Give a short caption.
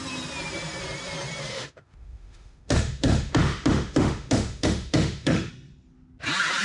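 A handheld power tool cutting out the spot welds of a rusted truck rocker panel.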